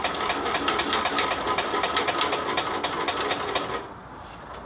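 Electric starter cranking a riding mower's Briggs & Stratton Intek engine for about four seconds, a rapid steady mechanical clatter that stops without the engine catching. The owner blames too much compression.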